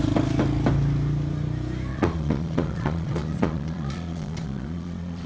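A fist knocks on a sheet-metal gate in two runs of sharp raps, a few at the start and about six more from about one and a half seconds in. Under the knocks runs the steady drone of an engine.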